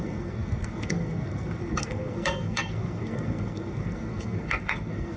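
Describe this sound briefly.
Wooden spoon knocking and scraping against a stainless-steel pot and a ceramic plate while raw chicken pieces are pushed from the plate into green curry, with scattered short clinks and knocks.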